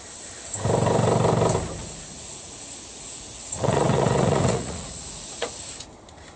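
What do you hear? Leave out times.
Airbrush spraying paint, a steady airy hiss that stops briefly a few times. Over it.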